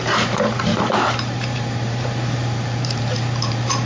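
A handful of hard clicks and knocks, hermit crab shells clacking against each other and the cardboard box as they are handled, mostly in the first second or so, with a few fainter ticks later and one near the end. A steady low hum runs underneath.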